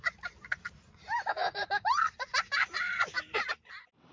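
A young child laughing hard: quick short ha-ha pulses at first, then longer laughs that swoop up and down in pitch. The laughter cuts off sharply near the end.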